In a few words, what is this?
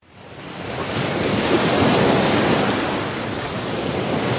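noise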